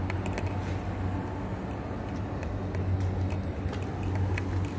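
Steady low hum and rumble of city traffic, with a few faint clicks.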